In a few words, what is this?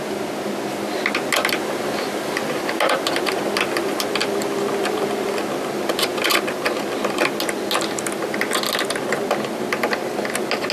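screwdriver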